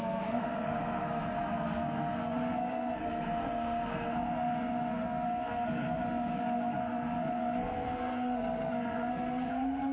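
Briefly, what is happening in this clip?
FPV racing quadcopter's brushless motors whining, heard through the onboard camera.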